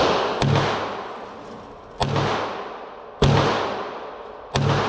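Sig P320RX Compact 9mm pistol firing a slow string of about five single shots at uneven spacing, each crack trailing off in a long echo off the indoor range's walls. The shots are a sight-in group with the freshly adjusted red dot.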